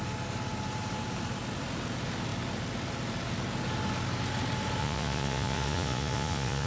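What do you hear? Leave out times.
New Holland 5620 tractor's diesel engine running steadily under load as it drives a New Hira straw reaper through the PTO, with the reaper's machinery running alongside it.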